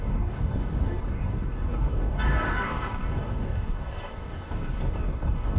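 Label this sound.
car horn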